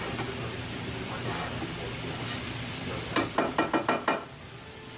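Ground meat sizzling in an electric skillet, then a quick run of about six sharp spatula taps against the pan a little past halfway, and one more tap near the end.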